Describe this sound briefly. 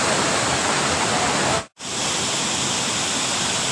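Waterfall.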